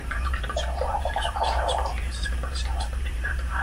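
A man whispering a prayer softly into a phone held against his mouth, over a faint steady low hum.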